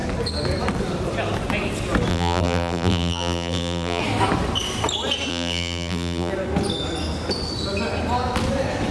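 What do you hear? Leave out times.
Basketball being played on a wooden gym floor: the ball bouncing, sneakers squeaking in many short high chirps, and players' voices calling out, all echoing in the large hall.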